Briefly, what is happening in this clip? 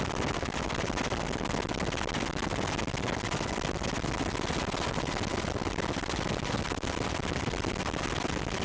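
Steady, loud din of a helicopter's engine and rotor heard from aboard the filming aircraft.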